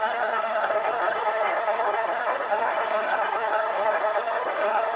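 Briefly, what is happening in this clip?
Diesel semi-truck engine sound idling steadily with an even rhythmic beat.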